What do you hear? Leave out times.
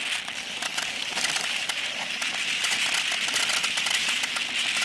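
Specialized Epic Pro mountain bike descending a dirt and gravel trail at speed: the tyres crackle over loose dirt and stones while the frame and drivetrain rattle.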